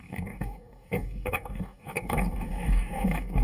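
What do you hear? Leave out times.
Wind buffeting an action camera's microphone together with the rattle and jolting of a mountain bike rolling down a rocky dirt track.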